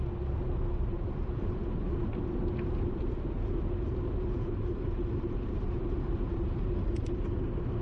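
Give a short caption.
Steady rush of wind and tyre noise on a GoPro carried on a moving bicycle, with a constant low hum.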